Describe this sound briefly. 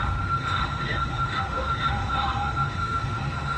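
Railway level-crossing warning alarm sounding a steady two-note tone.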